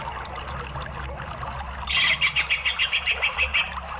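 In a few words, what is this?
orange-headed thrush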